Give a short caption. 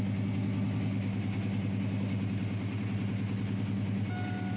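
The 5.0 V8 of a 1992 Fox-body Mustang, fitted with GT40 parts and 24-pound injectors, idling steadily with a rapid even pulse, just after being started with a push-start ignition button.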